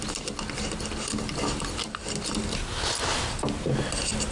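Scattered light clicks, taps and rubbing of metal parts as an old Wheel Horse carburetor is handled on a workbench and a small part is taken out of it.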